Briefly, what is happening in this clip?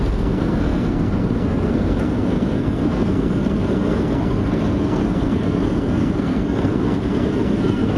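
Cabin noise of a Boeing 737 jet.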